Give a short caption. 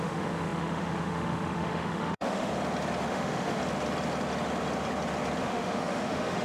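Fire engines running steadily at pumping speed, driving their pumps to throw water streams, with a broad hiss over the engine hum. Three brief dropouts break the sound.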